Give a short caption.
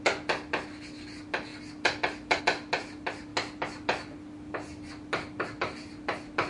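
Chalk writing on a chalkboard: quick clusters of short taps and scrapes as block capital letters are written.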